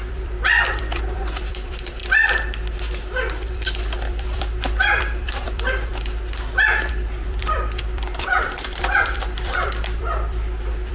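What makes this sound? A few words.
dog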